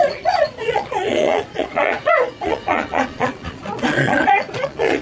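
Dog barking and yipping in rapid, excited bursts, several calls a second, as it jumps at a balloon it wants.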